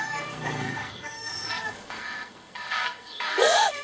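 A rooster crowing in long, drawn-out calls, the stock cue for morning at the start of a wake-up scene. Near the end a woman gives a startled "Huh?!"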